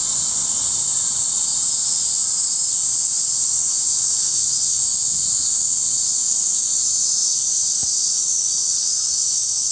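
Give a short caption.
Steady, high-pitched drone of cicadas singing in chorus, unbroken and even in level throughout.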